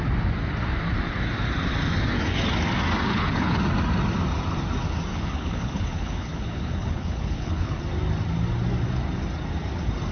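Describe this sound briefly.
Street traffic.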